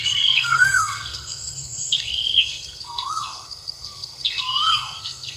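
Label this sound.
birds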